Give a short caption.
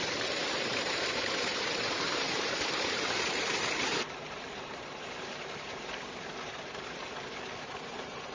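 Water of a shallow stream rushing over grass and leaves.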